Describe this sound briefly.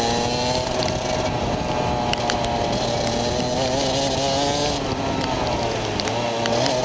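Rotax DD2 125 cc two-stroke kart engine heard onboard, its pitch climbing on each straight and falling as the kart slows for corners, over and over.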